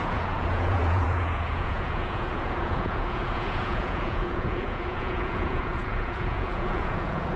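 Wind rushing over an action camera's microphone on a moving bicycle, a steady rumbling noise with tyre and road noise underneath and a steady low hum. A louder low drone comes in briefly about half a second in.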